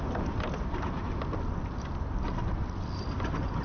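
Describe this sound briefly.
Wind rumbling on the microphone and water slapping on a plastic kayak hull, with scattered light clicks from a fishing reel being wound against a bent rod while playing a fish.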